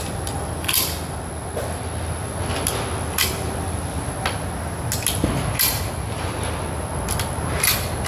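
Cartridges being pressed one at a time into a rifle magazine: a sharp click every two seconds or so, coming faster near the end, with fainter handling ticks in between.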